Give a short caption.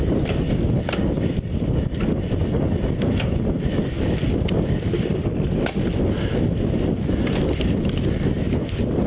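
Steady rumble of wind on the microphone and mountain-bike tyres rolling over a dirt forest trail, with a few sharp rattles as the bike jolts over bumps.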